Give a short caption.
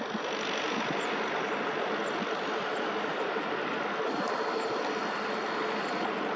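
Steady outdoor rumble of distant heavy machinery.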